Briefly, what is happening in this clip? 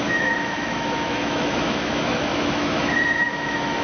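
Mazak Megaturn a12nx vertical turning center cutting metal with a spindle-mounted tool under coolant spray: steady machining noise.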